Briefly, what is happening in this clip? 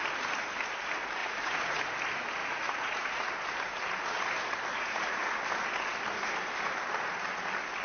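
Audience applauding.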